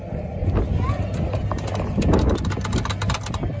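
Steady wind rumble on the microphone with faint voices in the background. From about two seconds in until shortly before the end comes a rapid run of clicks as the kiddie ride's plastic steering wheel is turned.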